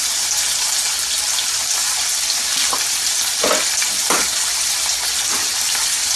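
Pork chops and vegetables frying in two skillets: a steady sizzling hiss, broken by a few sharp clicks between about two and four seconds in.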